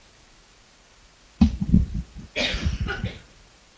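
An audience microphone being switched on and handled as it cuts in and out: a sudden sharp thump about one and a half seconds in, then about a second of rough scuffing handling noise.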